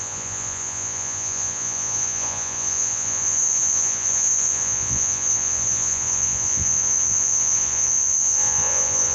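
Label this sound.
train horn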